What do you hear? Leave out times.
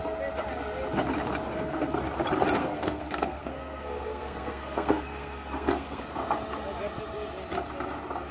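Hydraulic excavator at work: its engine runs with a steady low hum while the bucket scrapes and clatters through soil and stones.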